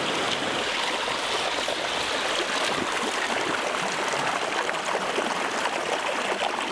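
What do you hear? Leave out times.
Steady rush of a rocky stream running over stones and boulders.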